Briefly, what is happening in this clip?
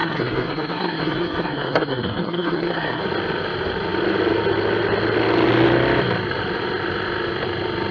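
Motorcycle engine running at low speed in traffic, heard from a camera mounted low on the bike, with road and wind noise.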